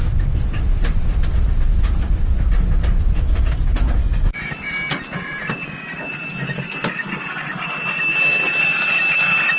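A loud low rumble, cut off suddenly about four and a half seconds in. Then a radio receiver picking up weather information: faint steady tones and clicks, with a steady high whistle from about eight seconds on.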